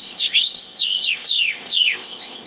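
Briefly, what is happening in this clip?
Male vermilion cardinal singing in phrases of loud, quick, downslurred whistles.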